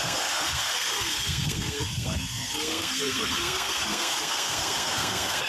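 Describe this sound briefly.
Large aluminium pot of ginataang gulay (vegetables in coconut milk) simmering over a wood fire, a steady loud hiss while a ladle stirs it.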